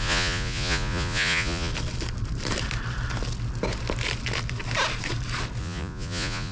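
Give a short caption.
Plastic packaging crinkling and tearing as it is handled and cut open with a hatchet blade, with irregular crackles throughout.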